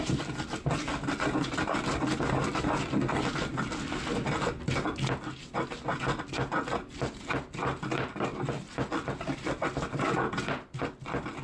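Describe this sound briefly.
Ulekan pestle grinding and scraping chillies, garlic and salt in a cobek mortar, with many small irregular knocks of the pestle against the bowl.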